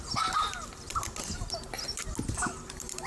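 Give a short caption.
Light, irregular metal clicks and clinks of an Allen key and clutch hardware as the clutch is unbolted from a small two-stroke engine.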